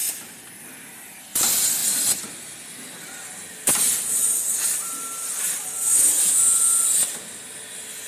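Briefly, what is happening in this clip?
CNC plasma cutter's torch hissing.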